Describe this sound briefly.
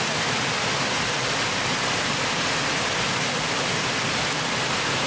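River water rushing over a series of low rock cascades, a loud, steady rush.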